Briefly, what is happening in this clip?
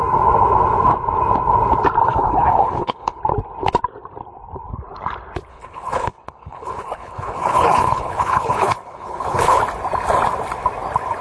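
Shallow seawater sloshing and gurgling against a camera held at the surface, in irregular surges.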